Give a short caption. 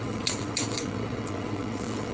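Kitchen knife slicing grilled chicken breast on a plate, the blade striking the plate in about ten sharp, scattered clicks over a steady background hum.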